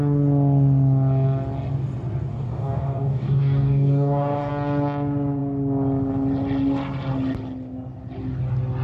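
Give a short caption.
Single-engine propeller stunt plane's engine and propeller droning loudly overhead during aerobatics, the pitch rising and falling several times as it climbs and turns through the maneuvers.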